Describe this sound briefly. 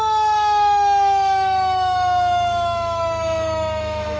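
Fire truck siren in a long, slow, falling wail.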